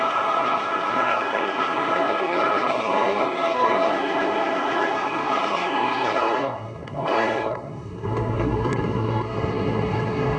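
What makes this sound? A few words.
train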